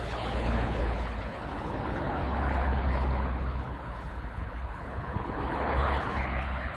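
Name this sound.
wind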